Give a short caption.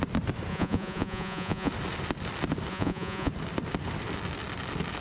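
Fireworks display.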